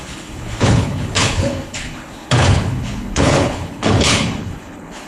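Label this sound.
knocks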